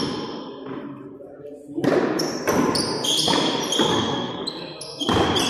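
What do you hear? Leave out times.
A frontón pelota de lona ball being struck by hand and smacking against the court's front wall and concrete floor over and over in a running rally, echoing in a large hall.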